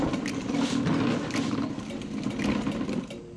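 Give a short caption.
Sun Joe dethatcher wheeled across a concrete floor: its wheels rolling with a steady rumble, with clattering and scraping from the machine's plastic body and handle.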